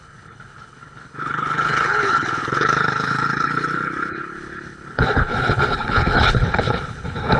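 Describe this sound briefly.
Enduro dirt-bike engines passing on a dirt trail, the engine note rising and falling as the riders ride by.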